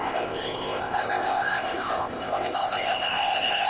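Crowd of press photographers and onlookers shouting and talking over one another, with many voices overlapping and the calls getting louder near the end.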